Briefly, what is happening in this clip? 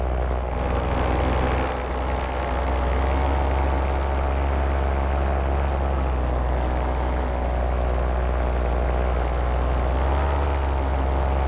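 Powered paraglider (paramotor) engine and propeller running in low flight.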